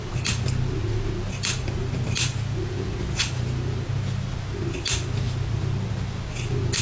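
Small blunt-tipped scissors snipping through a cat's matted fur: about seven short, sharp snips at uneven intervals.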